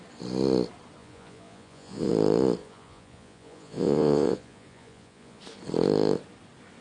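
A French bulldog snoring loudly in deep sleep, a rasping snore about every two seconds, typical of the breed's short, flat-faced airway.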